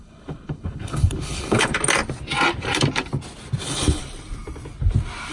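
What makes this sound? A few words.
metal parts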